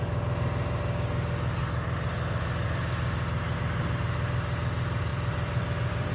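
A vehicle engine idling steadily, a low, even running sound.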